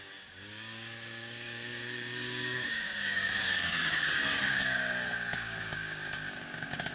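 Honda Odyssey FL350 dune buggy's engine pulling hard as the buggy drives up and passes close by, loudest about four seconds in. The engine pitch then drops as it slows and turns across the grass, with a few sharp knocks near the end.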